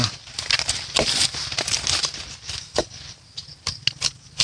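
Machete slicing the rind off a pineapple held on a log: short rasping cuts through the tough skin and a few sharp chops, the loudest a little over a second in and another about three seconds in.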